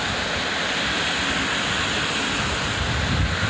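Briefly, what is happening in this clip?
Intercity passenger coaches passing close by at speed: a loud, steady rush of wheels rolling on rail and displaced air, with low irregular knocks from the running gear.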